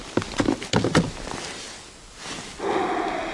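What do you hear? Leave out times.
Crunching snow, scraping and rustling of winter clothing as an ice angler shifts around at the hole.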